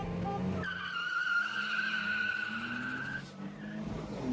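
Car accelerating hard from a launch, with tyres squealing steadily for about two and a half seconds under the rising engine note. After a short dip the engine revs climb again near the end, as after a gear change.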